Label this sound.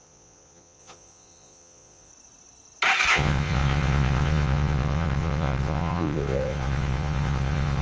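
motorcycle engine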